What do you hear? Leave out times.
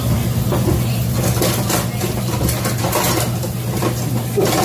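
Kitchen things being handled, a few short knocks and clatters.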